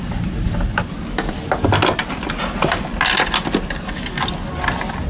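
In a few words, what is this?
hand tools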